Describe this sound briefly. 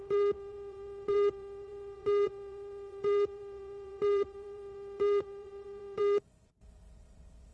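Videotape countdown leader tone.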